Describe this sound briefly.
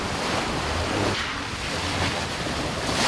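Toyota Land Cruiser driving through a mud pond.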